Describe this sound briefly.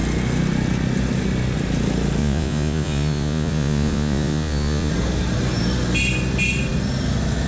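Motorcycle engine and city traffic while riding at low speed: a steady low rumble of engines and road noise.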